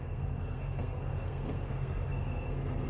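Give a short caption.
Heavy tow truck's diesel engine running steadily, a deep even rumble with a faint steady high whine above it.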